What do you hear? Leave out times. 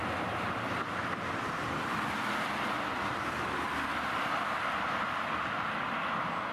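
Ferrari GTC4Lusso driving past and pulling away up a winding road, its engine, exhaust and tyres a loud, steady rush.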